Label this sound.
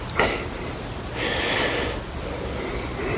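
breathing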